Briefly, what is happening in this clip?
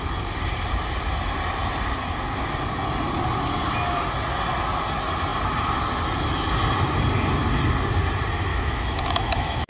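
Boeing 737-800's CFM56-7B turbofan engines at take-off thrust: a loud low rumble with a steady whine, easing off gradually as the jet climbs away.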